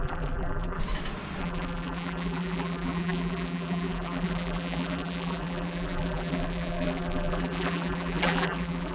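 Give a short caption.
Restaurant kitchen work: scattered clinks and knocks of dishes, pots and utensils, with a couple of short scrapes, over a steady low hum.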